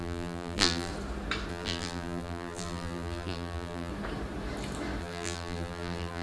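A bare hand kneading and mixing cooked rice with fried chicken on a banana leaf: a run of soft, wet squishing clicks, with one sharper click about half a second in. A steady low hum lies underneath.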